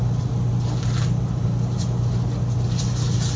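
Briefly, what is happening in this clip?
Gloved hands rolling raw ground-beef meatball mixture between the palms and scooping more from a bowl: soft squishing and rubbing with a few faint rustles, over a steady low hum.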